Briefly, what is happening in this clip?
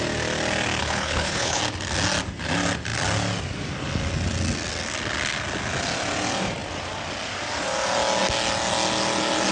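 Monster truck engine revving hard.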